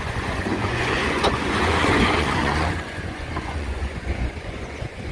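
Chevrolet Trailblazer SUV's engine pulling under load as it climbs through muddy ruts, its tyres churning in the mud, loudest about one and a half to two and a half seconds in, with wind noise on the microphone.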